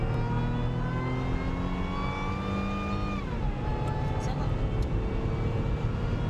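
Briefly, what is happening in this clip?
Engine of a Nissan Frontier pickup heard from inside the cab as it accelerates.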